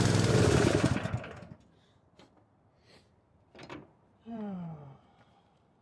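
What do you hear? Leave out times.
Honda GX160 single-cylinder engine driving an air compressor on propane. It stumbles in a few short spurts.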